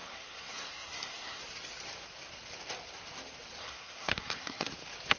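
Light rain falling, a steady hiss, with a quick run of sharp taps from a little before four and a half seconds in.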